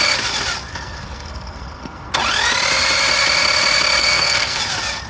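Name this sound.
engine cranking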